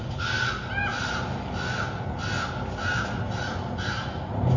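Corvids calling from a nature documentary played through a TV: a run of about a dozen short, harsh caws in quick succession over a steady background hiss.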